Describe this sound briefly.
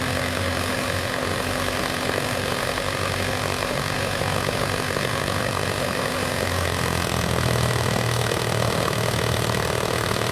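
Antique biplane's inline engine running steadily with its propeller turning.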